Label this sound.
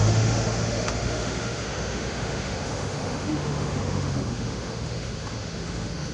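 vehicle engine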